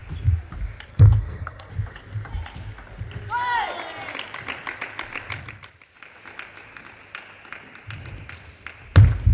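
Table tennis rally: the plastic ball clicking sharply off rackets and table, with low thuds of the players' footwork on the court floor. A short shout, falling in pitch, comes about three seconds in as the point ends. A loud thud with more ball clicks comes near the end as the next rally starts.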